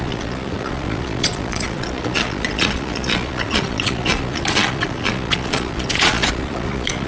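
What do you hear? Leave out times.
A person eating jjajangmyeon noodles with wooden chopsticks from a plastic bowl: faint chewing, with scattered short clicks and taps of utensils and bowl.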